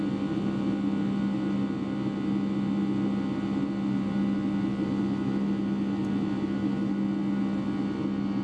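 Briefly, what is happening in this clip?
Rolls-Royce RB211-535E4B turbofan of a Boeing 757-300 running at high power in the climb, heard from inside the cabin beside the engine. It makes a steady, loud drone with a strong low hum and a buzz-saw of many steady tones layered above it.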